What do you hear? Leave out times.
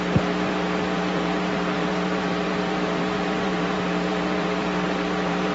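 Steady electrical hum with a stack of even overtones, typical of mains hum in a microphone or sound-system feed.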